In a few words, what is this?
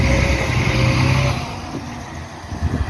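bus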